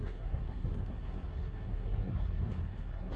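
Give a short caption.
Fishing boat's engine running with a steady low hum.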